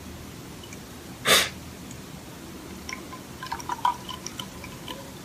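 A person sniffing a glass of beer held to the nose: one short, sharp sniff about one and a half seconds in, then a cluster of faint small clicks and crackles.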